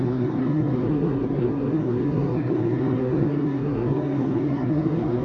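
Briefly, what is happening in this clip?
Heard from inside a 2007 MAN Lion's Classic CNG city bus under way: a steady whine in several tones from its noisy differential and rear-mounted Voith DIWA 864.3 automatic gearbox, over the running engine and road noise.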